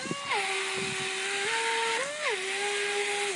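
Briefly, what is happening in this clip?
Small RC jet boat held in place, its pump motor whining at a steady pitch that steps up and down with the throttle, with two quick revs, over the hiss of its water jet spraying out the stern.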